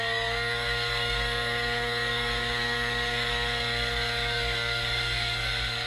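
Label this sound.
model airplane motor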